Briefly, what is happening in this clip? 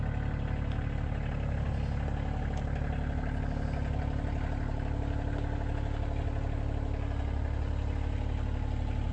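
Kioti CK2610 compact tractor's three-cylinder diesel engine running steadily and loud, close to the microphone, while the tractor moves a log splitter hitched to its loader bucket.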